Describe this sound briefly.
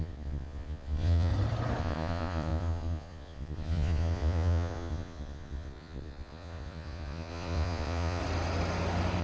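Engine of a 1973 Dodge C600 grain truck running.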